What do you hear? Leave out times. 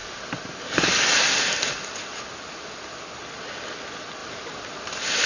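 A person breathing out close to the microphone.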